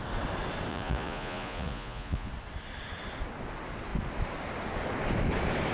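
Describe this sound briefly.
Wind buffeting the microphone over a steady wash of beach surf.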